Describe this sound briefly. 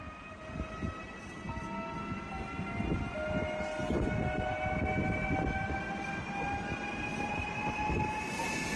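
Newag Impuls electric multiple unit running past at close range, accelerating. Its traction motors whine in several tones that climb slowly in pitch, over irregular clunks of the wheels on the rails.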